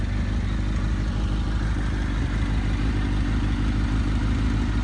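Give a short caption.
Suzuki GSX-R1000 K1's inline-four engine idling steadily through an Arrow aftermarket exhaust.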